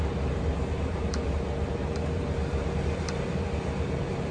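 A steady low hum of background machinery, with about four soft clicks of a laptop touchpad button spread through it.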